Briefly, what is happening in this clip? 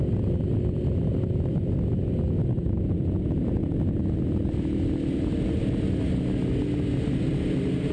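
Motorcycle engine heard from on board while riding.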